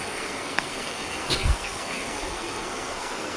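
Stream water rushing steadily through and over a low concrete weir. A faint click about half a second in and a louder short thump just before one and a half seconds in.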